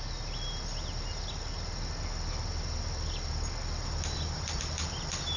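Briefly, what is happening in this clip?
Field insects trilling steadily in two high pitches, with a few brief faint chirps and scattered soft clicks over them.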